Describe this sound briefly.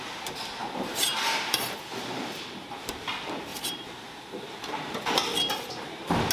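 Irregular knocks and clatter of stainless steel kitchenware, some with a short metallic ring: steel trays and bowls being handled on a steel worktable.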